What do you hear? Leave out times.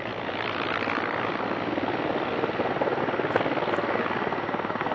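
Sikorsky S-64F Skycrane heavy-lift helicopter running close by.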